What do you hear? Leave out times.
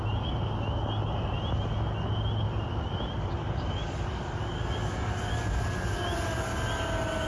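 Electric motors and three-blade propellers of a radio-control B-25 Mitchell model in flight.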